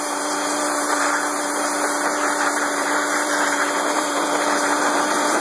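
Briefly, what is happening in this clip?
Pressure washer running with a steady hum under the hiss of its water jet spraying steel tractor frame rails, blasting off the loose rust and paint left by electrolysis.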